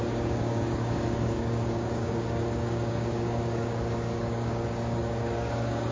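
Airboat engine and air propeller running at a steady cruising speed: a loud, even drone that holds one pitch.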